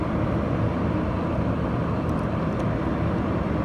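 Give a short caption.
Steady background hum and hiss that does not change.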